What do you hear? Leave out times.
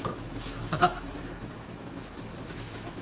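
Clicks and knocks of a metal scissor-arm microphone stand and shock mount being handled and fitted together.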